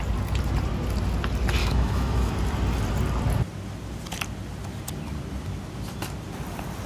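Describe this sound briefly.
Handling a self-heating meal kit: a plastic water pouch is cut open and its water poured over the heating pack, and the plastic food tray is set into its heating box, with scattered clicks and taps.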